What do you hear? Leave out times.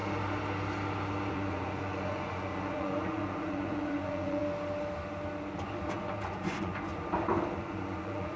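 Diesel engines of a hydraulic excavator and a Hino dump truck running steadily while the excavator loads red earth into the truck's steel bed.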